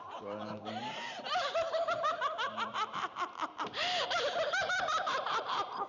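Loud stage laughter: long runs of rapid ha-ha bursts, several a second, broken by short pauses for breath.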